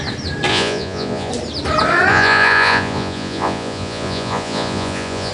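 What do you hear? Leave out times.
Birds calling in runs of rapid short notes, with one louder call late on.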